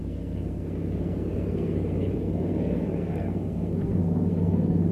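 A motor vehicle's engine running steadily and growing louder, as if drawing closer.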